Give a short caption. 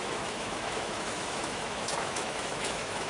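Steady rain falling on a wet flat roof and balcony ledge, an even hiss with scattered sharper drop taps.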